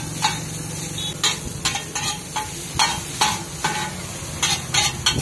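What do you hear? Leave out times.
Two flat metal spatulas clattering and scraping against a large flat griddle in quick runs of strikes, with short pauses, as chowmein noodles and egg are stir-fried over a steady sizzle.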